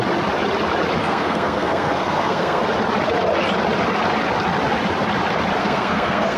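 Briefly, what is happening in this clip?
Shallow rocky stream rushing steadily over and around stones.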